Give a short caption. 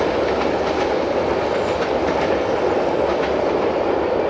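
CFR class 65 diesel-electric locomotive and its passenger carriages passing close by, the wheels clattering over rail joints.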